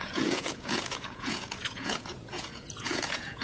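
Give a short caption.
Close-up crunching and chewing of crispy pata, the deep-fried pork knuckle's crackling skin, in quick irregular crunches.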